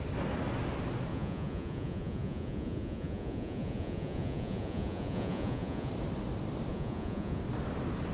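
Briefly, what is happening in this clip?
Ocean surf washing onto a sandy beach, with wind rushing on the microphone, as a steady dense noise.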